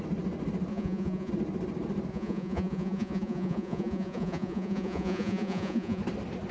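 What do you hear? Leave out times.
Steady rumble of the Rügensche Bäderbahn's narrow-gauge steam train running along the line, heard from on board.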